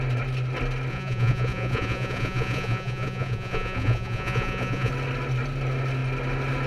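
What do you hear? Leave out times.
Peugeot 208 R2 rally car's 1.6-litre four-cylinder engine heard from inside the cabin, running hard at stage speed. The revs rise and fall through the gears.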